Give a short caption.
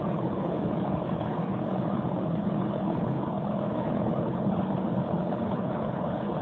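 Twin turboprop engines of a C-27J Spartan military transport running with a steady, even drone.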